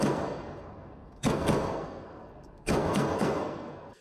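Stoeger STR-9 9mm pistol fired in three quick double taps, the two shots of each pair about a quarter second apart and the pairs about a second and a half apart. Each pair rings out in the reverberation of an indoor range.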